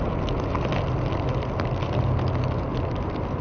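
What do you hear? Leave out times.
Snowstorm ambience in a conifer forest: a steady hiss with many light ticks of falling snow landing on branches, over a faint low rumble.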